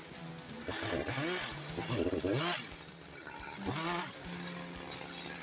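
Gas chainsaw idling and revved up three times, each rev rising in pitch and falling back to idle.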